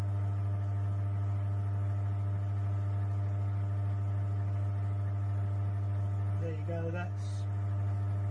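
Milling machine spindle running, turning a hole centre finder in the bore of a rotary table: a loud, steady, even hum with a low fundamental and a ladder of overtones.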